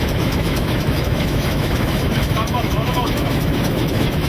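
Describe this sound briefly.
Steam locomotive running along the line, a steady loud rumble of wheels on the rails heard close up from the engine.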